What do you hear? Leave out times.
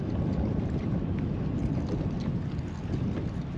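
Steady wind noise buffeting the microphone over choppy open water.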